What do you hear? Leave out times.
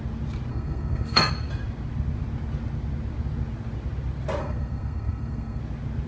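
Bar tools and glassware handled while a lemon-peel garnish is cut and added to a cocktail.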